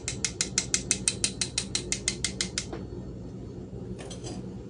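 Hand-held powdered-sugar sifter clicking rapidly as it is worked, about seven clicks a second, dusting sugar over a crepe. The clicking stops about three seconds in.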